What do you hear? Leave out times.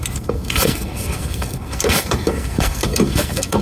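Hydraulic floor jack being worked with its long steel handle.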